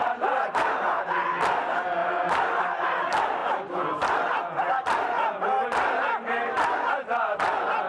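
A large crowd of men chanting a noha together while beating their chests in unison in Shia matam. The hand-on-chest strikes land in a steady rhythm, a little more than once a second, over the loud massed voices.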